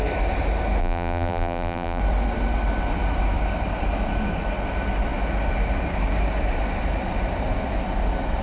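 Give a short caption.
GWR passenger train rolling slowly over curved track and points.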